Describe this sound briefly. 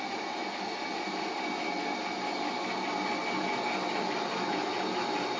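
BEcom BE-PM-60 60-quart planetary mixer running steadily with an empty bowl: a steady motor and gearbox hum with a faint, rapid, even ticking, growing slightly louder.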